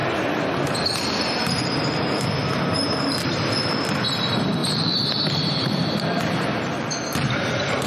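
Basketball game in play on a wooden gym floor: the ball bouncing as it is dribbled, with the players running on the court, echoing in a large sports hall.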